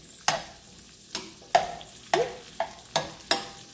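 Metal spoon clicking and scraping against a skillet as green beans are stirred in hot bacon grease, about two sharp clicks a second, some ringing briefly, over a faint sizzle with grease still spitting a little.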